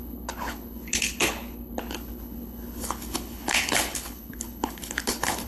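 Plastic shrink-wrap being slit with a box cutter and pulled off a cardboard trading-card box: scattered crinkling and short clicks, loudest about three and a half seconds in.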